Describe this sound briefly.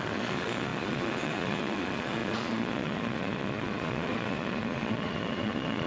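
New York City Subway R160 car running through a tunnel, heard from inside the car: a steady rumble of wheels on the rails.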